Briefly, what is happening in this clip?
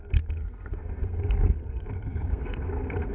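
Wind buffeting the microphone of a camera riding along on a single-speed cyclocross bike, with a heavy low rumble and many quick rattles and knocks as the bike rides over rough ground.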